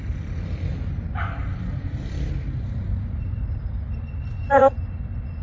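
Spirit box radio scanner sweeping, letting through a brief snatch of voice about one and a half seconds in and a louder, very short voice fragment near the five-second mark, which the investigator hears as the word "perdão". A steady low rumble of road traffic runs underneath.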